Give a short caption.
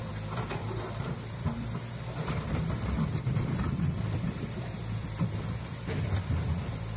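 Liebherr R 924 crawler excavator's diesel engine running with a steady hum, working harder in two stretches as the boom and bucket move, with a few short clanks. Fast river water rushes over the rocks underneath.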